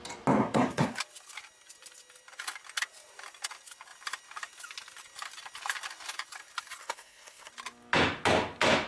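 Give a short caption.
Hammer driving small nails into the wooden back boards of a chest of drawers. A few lighter knocks come first.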